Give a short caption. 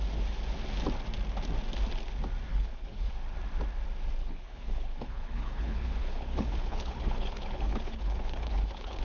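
Heavy rain pattering on a car's roof and windshield in a constant stream of sharp ticks, over a steady low rumble of the car driving on the wet road.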